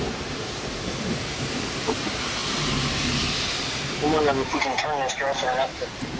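Heavy rain, a steady rushing hiss, with faint voices over it in the second half.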